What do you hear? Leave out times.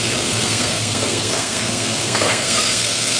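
Sautéing in a stainless steel saucepan: a spoon stirring and scraping against the pot over sizzling oil.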